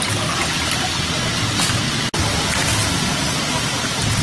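Water splashing and trickling as hands wash raw shrimp in a steel basin, handfuls lifted out so the water pours back off them. The sound cuts out for an instant a little past halfway.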